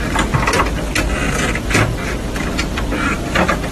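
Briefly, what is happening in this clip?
Scattered small clicks and taps from the casing of a Samsung ML-1660 laser printer being handled during disassembly, plastic and sheet-metal parts knocking as hands work at the side panel.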